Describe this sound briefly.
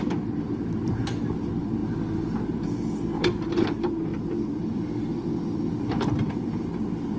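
JCB backhoe loader's diesel engine running steadily while the backhoe digs, with irregular sharp clanks and knocks of the steel bucket and arm against rock and stony soil.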